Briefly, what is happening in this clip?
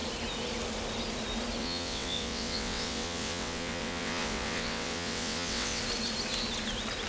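Steady low buzzing like insects in flight.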